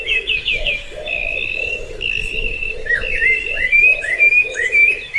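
Dawn chorus field recording: several birds singing at once, with quick repeated chirps and short warbled phrases overlapping and a lower repeated sound underneath.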